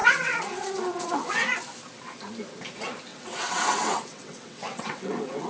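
Domestic cat yowling twice in bending, wailing calls, then a short hiss about three seconds in, during a rough play fight with a dog; lower growling near the end.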